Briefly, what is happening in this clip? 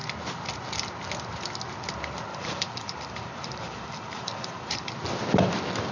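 Screwdriver turning the terminal screws on a duplex electrical receptacle, with faint scattered metallic clicks and ticks from the tool, screws and wires being handled.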